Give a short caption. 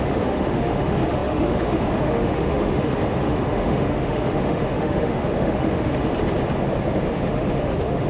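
Steady engine drone and tyre and road noise heard inside a truck's cab at highway speed.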